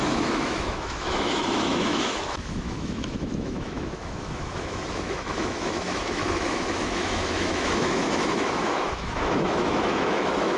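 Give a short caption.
Wind rushing over a chest-mounted action camera's microphone, mixed with the scrape and hiss of an alpine carving snowboard's edge cutting through groomed snow.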